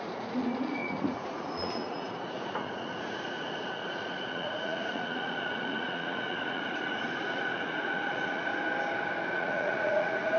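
JR East E233-series electric train heard from inside a motor car: rolling noise with a steady high whine, and the traction motor tone gliding upward twice as the train picks up speed, growing louder toward the end.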